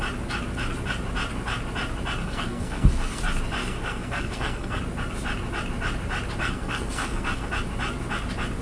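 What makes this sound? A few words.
dog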